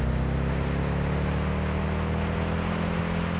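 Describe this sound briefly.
Vehicle engine running at a steady cruising note under a heavy rush of wind and road noise.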